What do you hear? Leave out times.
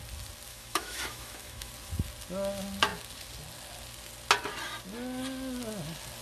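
Diced onion, celery and peppers sizzling on a hot Blackstone steel flat-top griddle.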